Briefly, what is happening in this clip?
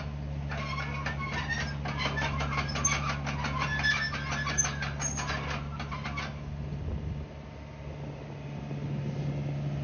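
Takeuchi TB175C midi excavator's diesel engine running.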